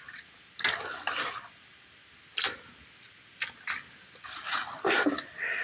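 Raw chicken pieces being dropped by hand into a large pot of curry gravy: a scattering of faint, short splashes and clicks, about one every second or so, with brief soft rustling between some of them.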